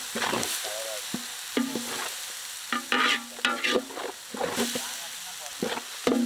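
Spices and onion-tomato masala frying in a large pot, sizzling, while a metal ladle stirs and scrapes the bottom in irregular strokes, some strokes clanking against the metal.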